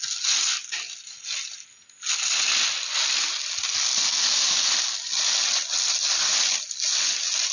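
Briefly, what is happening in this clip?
Thin plastic bag crinkling and rustling in irregular bursts as two kittens climb, paw and tumble about in it.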